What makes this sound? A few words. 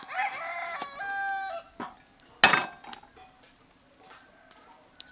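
rooster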